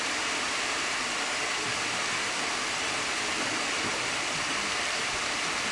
Barrage de Thurins - haut
Barrage de Thurins
en haut du barrage
Thurins, France, 7 November 2010, 17:23